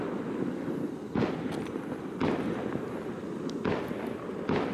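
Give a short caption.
Fireworks display.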